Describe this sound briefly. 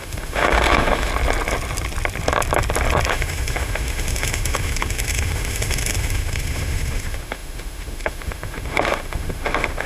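Creek water heard underwater.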